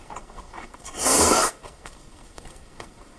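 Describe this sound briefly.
Close-up eating sounds of japchae.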